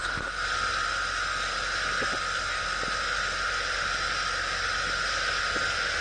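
Pontoon boat's outboard motor running steadily under way, with an even rush of wind and water and a constant high whine.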